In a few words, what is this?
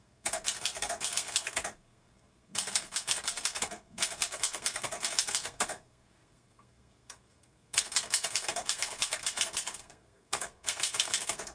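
typewriter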